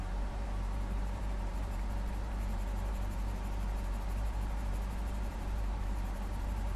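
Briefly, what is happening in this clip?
A steady low hum.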